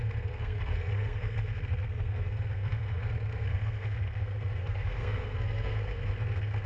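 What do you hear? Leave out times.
Kawasaki 650SX stand-up jet ski's two-stroke twin engine running steadily at low speed, with a strong low rumble.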